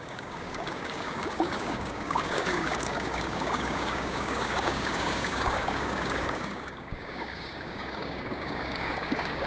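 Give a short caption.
River water flowing past, a steady wash of current, with faint voices in the background.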